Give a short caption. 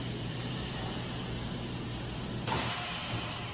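Compressed air hissing steadily at a tire's valve stem through a tire-changer inflator chuck as the pressure is set.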